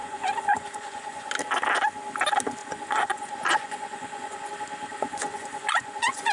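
Light scratching and crinkling as thin thermal pads on their plastic backing film are handled and pressed down onto a graphics-card cooler, in short scattered bursts. A few brief squeaky sounds that bend in pitch come near the end.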